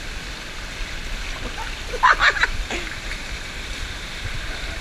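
Steady splashing rush of water falling from a pool's mushroom fountain onto the pool surface, with one brief louder burst of sound about two seconds in.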